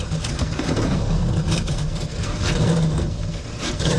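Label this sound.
drain cleaning machine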